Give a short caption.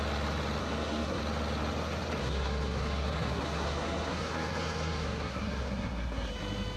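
Mahindra Arjun Novo 605 DI tractor's diesel engine working hard while the 4WD tractor is stuck in mud, its note shifting several times.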